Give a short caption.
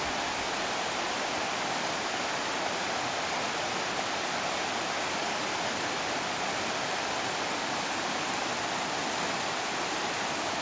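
River rapids tumbling over low rock ledges: a steady, unbroken rush of white water.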